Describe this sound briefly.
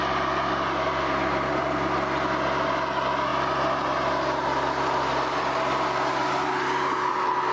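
Tractor-mounted Tifone Vento air-blast electrostatic sprayer running at work: the tractor engine and the sprayer's big fan give a steady, loud whir and drone.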